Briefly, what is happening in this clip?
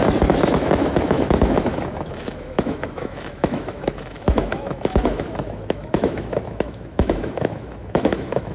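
Fireworks going off in rapid, irregular succession.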